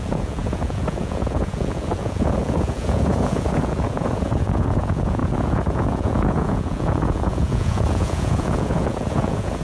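Rough surf breaking and washing up a sandy beach, a continuous surging hiss of foaming water, with strong wind buffeting the microphone.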